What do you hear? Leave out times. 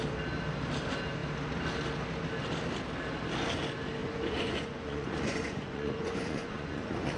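Budd-built R32 subway cars rolling slowly past in tow on street track, their steel wheels running on the rails with clicks over the joints.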